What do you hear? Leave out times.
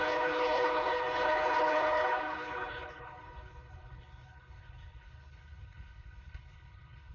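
Diesel locomotive air horn sounding three blasts, long, short, long, with a steady low rumble underneath from the approaching train.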